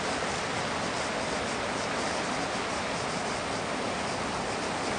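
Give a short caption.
Mountain river rushing through rapids between boulders.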